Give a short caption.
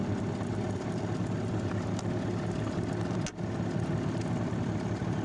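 Steady hum of a boat's outboard motor idling.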